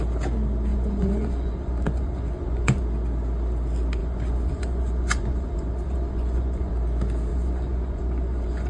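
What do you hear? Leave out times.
Hands peeling tape from and handling a cardboard phone-case box: soft rustling and scraping with a few sharp clicks.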